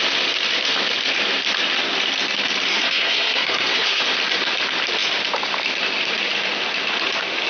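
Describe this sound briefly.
N gauge model trains running on the track: a steady rattling hiss from the small wheels and motors, with many faint clicks.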